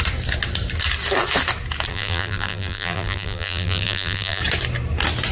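Foil trading-card booster pack wrapper crinkling and crackling as it is torn open by hand and the cards are pulled out. The crinkling stops about a second before the end.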